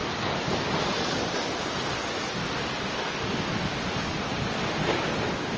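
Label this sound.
ocean waves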